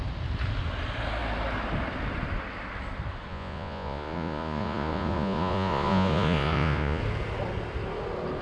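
Engine of a passing motor vehicle, a steady hum that grows louder about four and a half seconds in and eases off near the end, with wind rumbling on the microphone at the start.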